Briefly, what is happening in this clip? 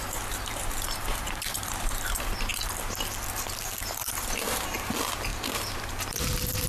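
Close-up crunching and chewing of crispy chips, with irregular sharp bites and crunches.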